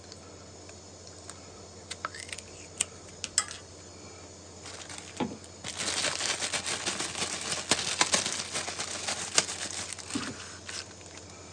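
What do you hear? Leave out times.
A plastic sauce bottle being unsealed by hands in a plastic glove: crinkling and tearing of its wrapping and foil seal, with scattered clicks from the cap.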